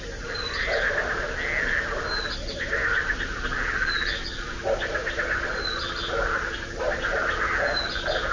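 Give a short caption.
Evening countryside chorus.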